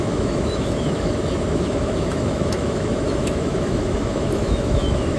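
Steady low rumbling outdoor background noise, with a few faint high chirps and light clicks.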